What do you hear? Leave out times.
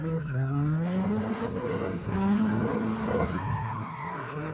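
Nissan Silvia S14 drift car sliding through a circle: its engine revs rise and fall over and over over tyres squealing and skidding.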